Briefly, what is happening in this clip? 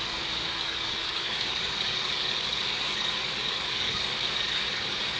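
Diesel engine of an old crawler piling rig running steadily as the machine climbs onto a low-loader trailer.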